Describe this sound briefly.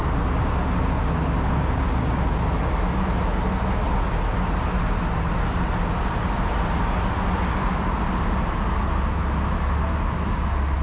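Steady engine and road rumble inside the cab of a 1993 Ford Lightning pickup cruising on the highway, its 5.8-litre V8 running smoothly on a freshly replaced starter.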